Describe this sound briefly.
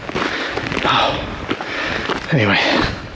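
A man breathing hard after a steep uphill hike.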